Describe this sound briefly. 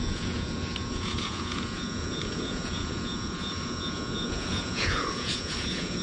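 Night chorus of crickets chirping steadily.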